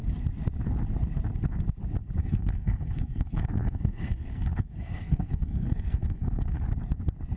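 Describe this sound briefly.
Wind buffeting the microphone of a camera mounted on a sailing dinghy, over water rushing and splashing along the hull as the boat sails fast through chop. The noise is loud and gusty, with no let-up.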